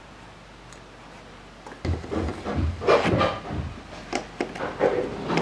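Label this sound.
craft knife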